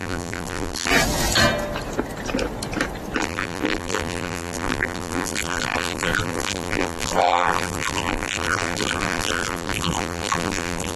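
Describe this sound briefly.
A man chewing a roasted chestnut, faintly, with scattered small crunches and clicks.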